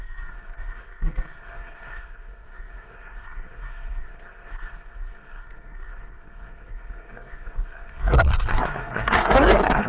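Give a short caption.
Water rushing down a fibreglass body slide as a rider slides through it, with low thuds and wind on a microphone riding along.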